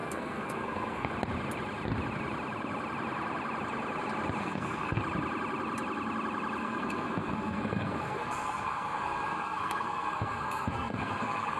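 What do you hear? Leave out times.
Emergency vehicle siren wailing, rising and falling slowly.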